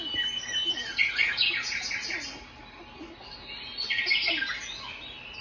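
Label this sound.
puppy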